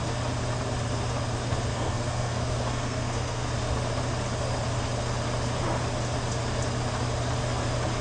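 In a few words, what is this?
hum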